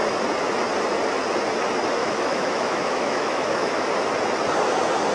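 Mountain stream flowing over rocks: a steady, even rush of water.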